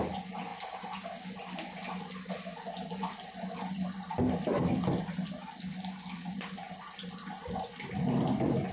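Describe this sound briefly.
Sliced onions frying in hot oil in a kadai: a steady sizzle with fine crackles.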